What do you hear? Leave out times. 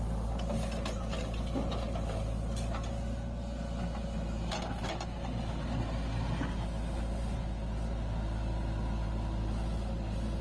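Heavy diesel engine running steadily under load, with a few scattered knocks and clanks.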